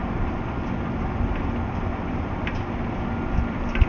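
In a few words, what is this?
rain drips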